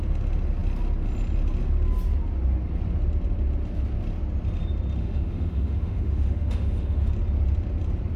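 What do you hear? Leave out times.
On board a Volvo B7TL double-decker bus under way: its diesel engine and driveline give a steady low rumble.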